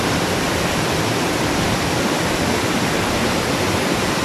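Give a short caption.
Rushing water of a mountain stream cascading over rocks in a narrow gorge, a steady rush.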